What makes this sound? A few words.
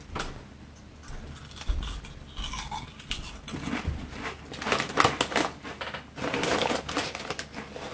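snack bag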